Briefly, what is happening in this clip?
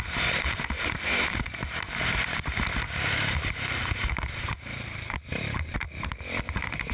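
Motocross dirt bike engine running hard, heard close up from a helmet-mounted camera, its pitch rising and falling repeatedly as the rider opens and closes the throttle.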